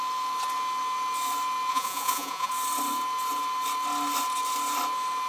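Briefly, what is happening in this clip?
Small wood lathe running with a steady high whine while a turning tool cuts a thin wooden spindle, the cut scraping on and off.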